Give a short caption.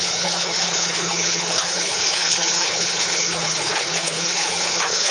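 Fiberpac 370B brash baler at work, its carrier's diesel engine and hydraulics running at a steady drone with a higher whine that wavers in pitch as the machine compresses brash into a bundle.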